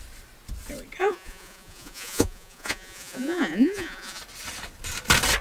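Hands handling paper on a table: a sharp tap near the middle and a short, loud rustle of paper being slid across the surface just before the end. In between come a person's brief wordless hums.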